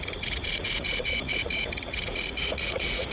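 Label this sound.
insects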